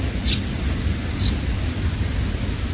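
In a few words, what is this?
bird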